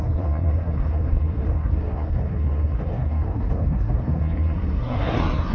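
Road and tyre noise inside a car's cabin as it freewheels downhill under no power: a steady low rumble. Near the end, oncoming cars pass and the noise swells briefly.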